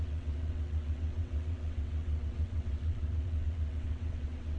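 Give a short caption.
Steady low rumble of room background noise with a faint constant hum, with no other events.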